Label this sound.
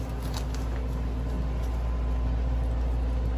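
machine hum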